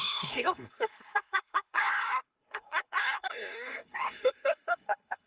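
A person's high-pitched scream while sledding, rising and falling in pitch for under a second. It is followed by a string of short, high, chirpy vocal sounds over dead silence, an edited-in effect. Right at the end, the steady beep of a colour-bar test tone begins.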